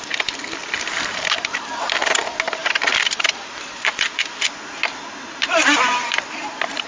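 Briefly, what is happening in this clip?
Rusty cast-iron meat grinder parts clinking and knocking as they are taken apart and set down on a hard surface: many irregular metal clicks and taps.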